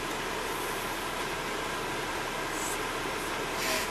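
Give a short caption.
Steady cabin drone inside a 2002 MCI D4000 transit coach, its Detroit Diesel Series 60 engine running.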